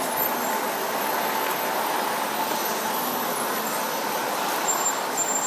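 Steady hum of congested city street traffic: cars, taxis and vans idling and creeping in a jam.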